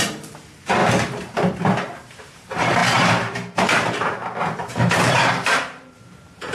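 Metal microwave casing being handled and shifted on a concrete floor while its cover screws are worked with a screwdriver: a run of loud, scraping, rattling knocks, about six in all, each under a second long.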